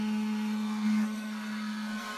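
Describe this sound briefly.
Handheld router running at a steady pitch, its bit cutting along the edge of a wooden workbench top.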